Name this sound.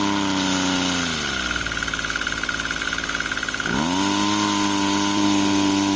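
power sprayer engine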